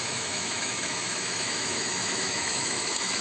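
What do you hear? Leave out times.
Oster 6812-001 blender's motor running steadily, blending a pale liquid in its glass jar.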